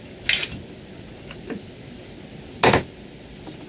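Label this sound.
handling noise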